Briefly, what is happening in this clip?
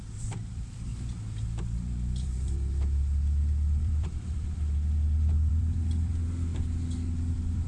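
Lada Niva's engine droning low inside the cabin while driving over a rough, muddy track.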